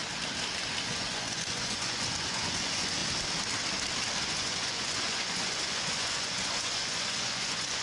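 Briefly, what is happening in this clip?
Lionel O-scale three-rail toy trains running on metal track: a steady rushing rumble of wheels on rail.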